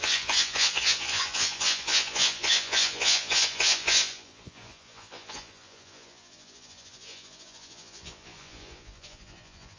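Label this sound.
head massage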